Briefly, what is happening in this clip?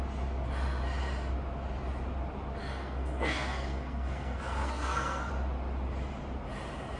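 A woman breathing hard from exertion.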